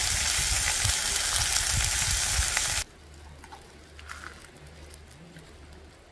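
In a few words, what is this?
frying meat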